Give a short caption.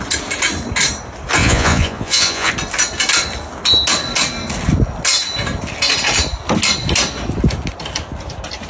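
Irregular metallic clanks and knocks of scaffold tubes, frames and fittings being lifted and hooked into place.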